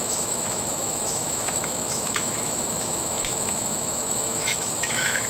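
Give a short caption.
Steady chorus of crickets and other insects: a continuous high buzz with a regular pulsing chirp.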